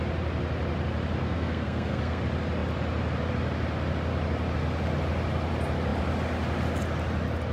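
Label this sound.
vehicle engine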